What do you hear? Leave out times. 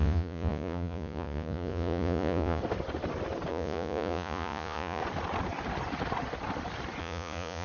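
Motorboat running at speed, with wind buffeting the microphone and water rushing past the hull.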